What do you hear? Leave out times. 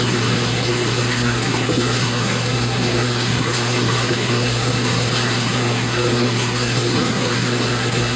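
Saltwater aquarium's water circulation running: steady moving-water noise with an even hiss over a steady low hum.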